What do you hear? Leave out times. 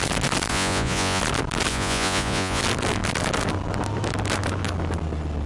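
A Yamaha side-by-side running fast on a dirt track: a loud rushing noise with many rattles over the engine.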